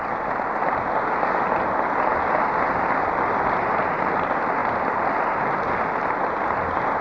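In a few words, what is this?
applause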